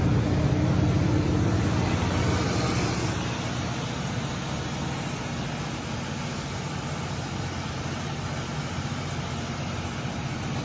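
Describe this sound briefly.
200 kW Cummins natural-gas generator set running steadily at full rated load (about 203 kW, 101%), a constant low engine hum.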